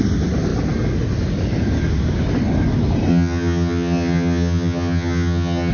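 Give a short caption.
Double-stack intermodal container train passing at speed: a steady rumble of steel wheels on the rails, with the clickety-clack of the well cars' wheels.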